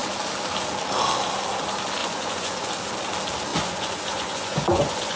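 Chicken pieces frying in a skillet: a steady sizzling hiss with small crackles, and one brief sharp sound near the end.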